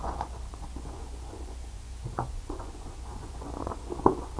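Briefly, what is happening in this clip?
Plastic shrink wrap crinkling and tearing as it is stripped off a cardboard model kit box, with a few sharp knocks of the box being handled.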